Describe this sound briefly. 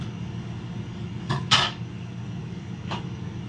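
A steady low hum.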